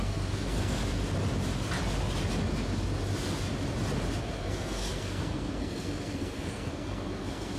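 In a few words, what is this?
freight train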